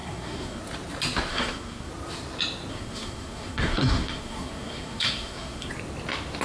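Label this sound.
spoon and pan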